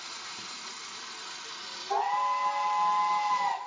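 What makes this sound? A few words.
steam whistle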